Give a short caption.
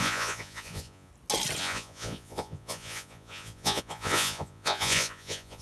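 A metal spoon stirring raw seasoned turkey neck pieces in a stainless steel bowl: scraping against the steel, with many sharp clinks.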